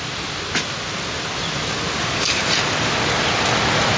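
Steady low rumble and hiss of background noise, with a few faint taps.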